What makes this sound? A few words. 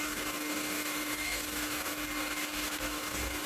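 store machinery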